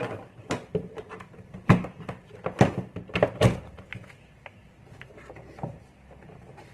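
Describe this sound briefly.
Handling noise as a mains cord and wires are moved about on a sheet of paper on a table: rustling and a string of light clicks and taps.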